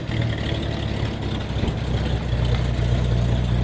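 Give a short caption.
An engine idling steadily, a low even drone with no revving.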